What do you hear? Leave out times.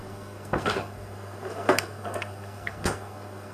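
A glass straw stirring an iced latte in a glass, clinking against the glass and the ice cubes in scattered light taps, over a steady low hum.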